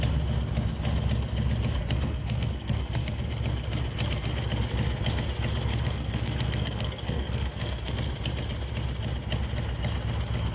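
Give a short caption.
2002 Harley-Davidson Electra Glide's air-cooled V-twin engine idling steadily.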